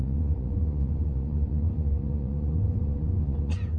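Steady cabin noise inside an Airbus A320 during its night arrival: a low rumble from the engines and airflow with a steady hum running through it. There is a single short sharp click or knock about three and a half seconds in.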